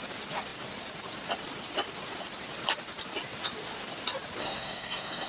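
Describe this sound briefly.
A cricket's steady high-pitched trill, with scattered short clicks and smacks from eating rice and fried fish by hand.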